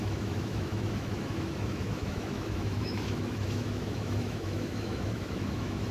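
Steady low mechanical hum over a background hiss, with a couple of faint clicks near the middle.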